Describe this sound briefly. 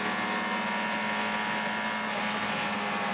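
Sport motorcycle engine running steadily under way, heard from the rider's seat, its pitch drifting gently up and down with the throttle through the bends. Wind rushes over the fairing throughout.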